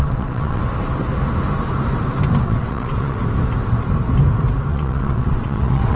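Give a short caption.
Car driving along a street, heard from inside: a steady low engine hum over tyre and road noise.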